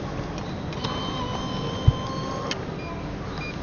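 Vending machine bill acceptor drawing in a 1000-yen banknote: a motor whir lasting about a second and a half, starting and stopping with a click. A couple of short beeps follow near the end as the keypad is pressed.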